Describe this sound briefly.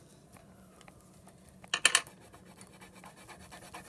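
Marker scratching steadily across paper as a picture is coloured in, with a few sharp knocks on the table.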